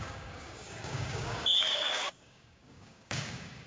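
Players' voices and a dull ball thud in an echoing gym, then a referee's whistle blown once for about half a second, about two seconds in. After a sudden drop in sound, a sharp hit of a volleyball rings through the hall near the end.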